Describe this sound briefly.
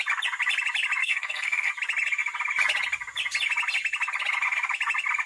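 Recorded calls of greater green leafbird (cucak ijo) and grey-cheeked bulbul (cucak jenggot) in a fighting exchange, used as a bird lure. The calls are dense, rapid chattering and harsh squawks with only a few momentary breaks.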